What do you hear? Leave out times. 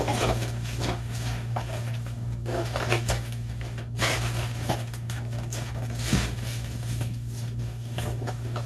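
Irregular clicks and light crinkling of plastic toy packaging being handled off-camera, over a steady low hum.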